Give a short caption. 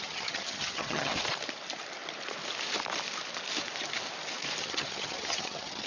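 Footsteps crunching and crackling through dry leaf litter.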